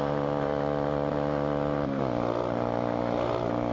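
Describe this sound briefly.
Motorcycle engine heard from the rider's seat, running at a steady cruise over a hiss of wind and wet road.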